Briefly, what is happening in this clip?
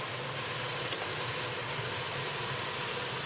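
Aluminium corrugated fin machine running: a steady mechanical whir with a strong hiss from the coil feed and toothed corrugating rolls.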